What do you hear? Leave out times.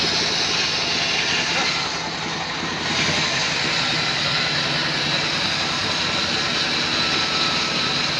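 Sawmill band saw running steadily, its blade cutting lengthwise through a rain tree log.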